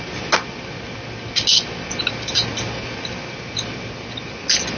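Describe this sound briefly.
Scattered small clicks, taps and light clatter of hands handling small 3D-printer parts and tools on a workbench.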